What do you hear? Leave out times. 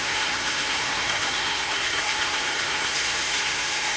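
Band sawmill running steadily as its blade cuts lengthwise through a teak log: a continuous machine drone mixed with the hiss of the blade in the wood.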